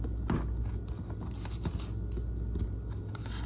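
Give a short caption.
Small screwdriver scraping and clicking against a spiral lock as it is worked around into the wrist-pin groove of an aluminium piston: scattered sharp metallic clicks with light scratching between them.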